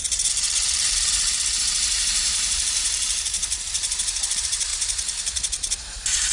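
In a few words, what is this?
snake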